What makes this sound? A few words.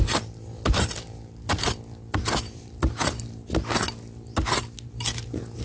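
digging tool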